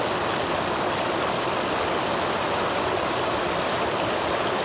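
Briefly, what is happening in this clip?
Creek water rushing and splashing over granite boulders into a pool, a steady unbroken rush.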